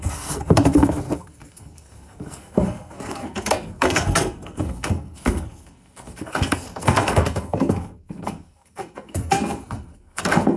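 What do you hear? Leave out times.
Plastic wheel arch liner of a Citroen C4 Picasso being pulled and worked out of the front wheel well by hand: flexing, rubbing plastic and knocks in irregular bursts, with short pauses between.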